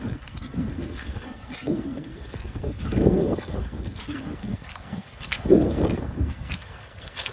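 Snow boots squelching and sloshing through wet mud and puddles, step after step, with sucking and splashing noises. The steps come unevenly, with the heaviest splashes near the middle and again about five and a half seconds in.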